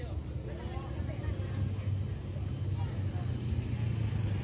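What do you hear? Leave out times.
A motor vehicle engine running steadily with a low hum, with indistinct voices over it.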